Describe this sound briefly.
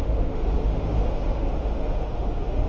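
Motorcycle engine running steadily on the move.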